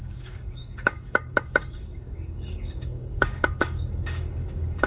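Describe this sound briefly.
Steel mason's trowel tapping hollow clay bricks down into a fresh mortar bed: clusters of sharp, slightly ringing clicks.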